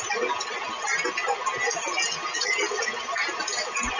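KitchenAid Professional 5 stand mixer running at low speed, its beater working mashed overripe bananas into the batter: a faint steady motor whine with scattered light ticks and clicks.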